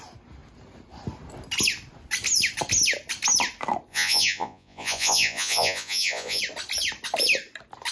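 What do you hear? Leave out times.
Dog chewing a squeaky chew toy.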